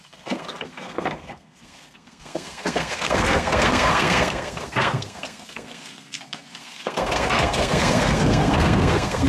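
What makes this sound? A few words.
tin roof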